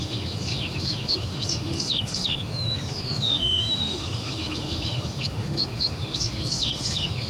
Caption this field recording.
Early morning birds singing in the tall-grass prairie reserve in Oklahoma, USA. Sound recorded by a MS setup Schoeps CCM41+CCM8 Sound Devices 788T recorder with CL8 MS is encoded in STEREO Left-Right recorded in may 2013 in Oklahoma (close to Pawhuska), USA.